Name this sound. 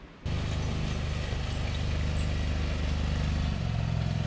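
UTV engine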